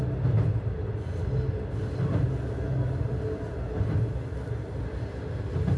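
KiHa 120 diesel railcar running along the line, heard from inside: a steady rumble of engine and wheels on rail, with a couple of sharper clacks from the track.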